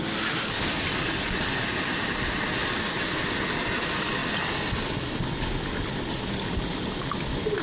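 Small gas canister stove burning inside a tent: a steady hiss under a pot of water being heated.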